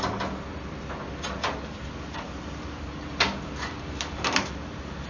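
A bent steel plate being set in place and shifted against a steel door frame on a metal workbench: a few short scrapes and clanks of metal on metal, the sharpest about three and four seconds in, over a steady low rumble.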